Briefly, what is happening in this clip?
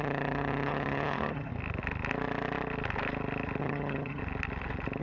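Suzuki DR-Z400S single-cylinder four-stroke dirt bike, bored out to 440 cc and running a full Yoshimura off-road exhaust, under way on rough trail. Its engine note rises and falls with the throttle and gear changes.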